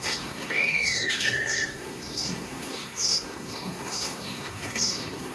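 Small birds chirping, short high chirps repeating about every two-thirds of a second, with one longer whistled note that steps down in pitch about half a second in.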